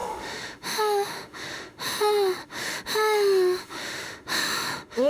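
A woman's voice giving several short, high-pitched cries with falling pitch, with gasping breaths between them; the longest cry comes about two and a half seconds in.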